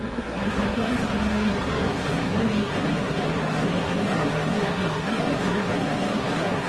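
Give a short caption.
Vintage Westinghouse AW12-1 box fan, driven by a Marco motor, coming up to speed on its high setting.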